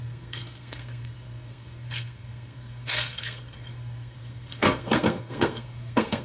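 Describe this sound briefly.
Hard plastic parts of an Orbeez jewelry-maker toy clicking and knocking as they are handled and fitted together.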